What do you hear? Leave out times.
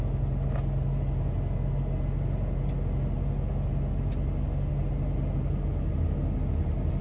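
Peterbilt 579 semi truck running at a steady speed.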